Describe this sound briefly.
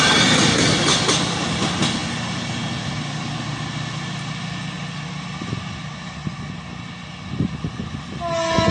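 PKP Intercity passenger train approaching and passing at speed.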